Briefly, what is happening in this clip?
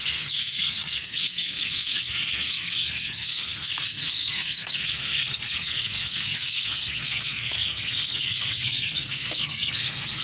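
Many small birds chirping at once in a dense, continuous chorus.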